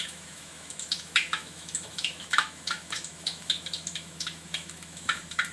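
Hot oil in a wok crackling with irregular small pops as battered banana fritters drain in a wire strainer above it, oil dripping back into the hot oil, over a steady low hum. The sound cuts off suddenly near the end.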